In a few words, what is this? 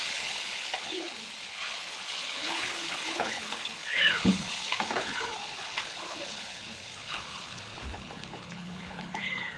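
frying oil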